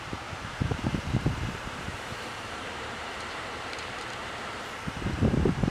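Steady rushing hiss of air, with low rumbling on the microphone about a second in and again near the end.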